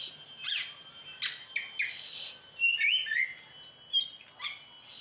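Oriental magpie-robin calling: scratchy rasping notes three times, quick sharp chirps and a short run of whistled notes, spaced out with short gaps between them.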